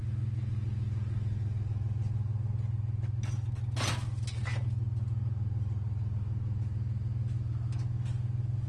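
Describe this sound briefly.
A truck driving along: a steady low engine and road drone, with a few scattered light clicks and rattles.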